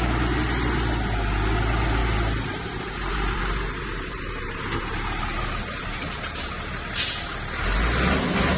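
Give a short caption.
Heavy diesel earthmoving machinery working.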